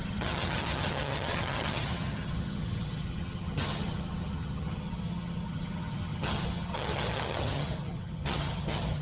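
A heavy vehicle engine running steadily at low revs, broken by a long noisy burst about half a second in and then several sharp bangs of battle-display gunfire.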